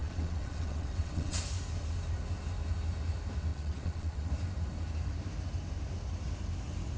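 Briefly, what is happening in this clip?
Freight train rolling slowly through a rail yard: a locomotive and a string of freight cars making a steady low rumble.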